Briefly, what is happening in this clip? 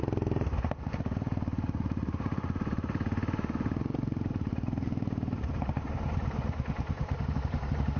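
Yamaha XT 660Z Ténéré's single-cylinder engine running steadily under way.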